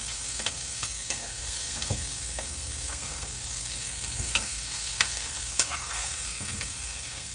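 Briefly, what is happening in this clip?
Ribeye steak sizzling steadily in butter and oil in a hot skillet, with a metal spoon clinking and scraping against the pan as the fat is basted over the meat.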